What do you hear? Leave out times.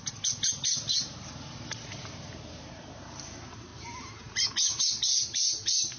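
Baby macaque screaming in rapid, high-pitched shrieks as an adult grabs and pulls it by the arm: a distress cry.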